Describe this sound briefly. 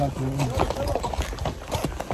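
Horse's hooves clip-clopping on a dirt trail, heard from the saddle as an irregular run of soft knocks.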